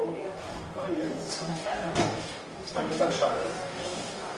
Berliner Vorstadt, Potsdam, Deutschland - Kantine